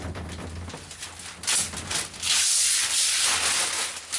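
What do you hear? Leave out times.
Protective plastic film being peeled off a plexiglass sheet and bunched up, a continuous crackling and rustling that swells and fades as the film comes away.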